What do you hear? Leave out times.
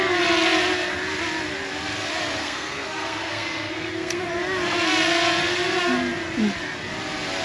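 DJI Mini 2 quadcopter's propellers buzzing in fast sport-mode flight, the pitch wavering as it manoeuvres.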